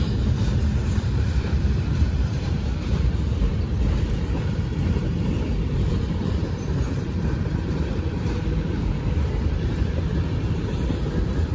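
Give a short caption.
Freight cars of a long manifest train rolling past close by: a steady, loud low rumble of steel wheels on rail, with faint clicks running through it.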